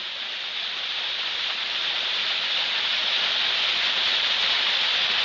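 Small waterfall and stream rushing: a steady hiss of falling water that grows gradually louder and cuts off suddenly at the end.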